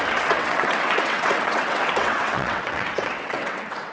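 Audience applauding, with many claps at once; the applause fades out near the end.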